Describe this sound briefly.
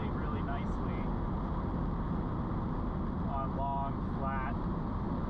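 A 1988 Mercedes 560SL's V8 cruising steadily on the open road, engine rumble mixed with tyre and wind noise at an even level, with short high chirps scattered over it.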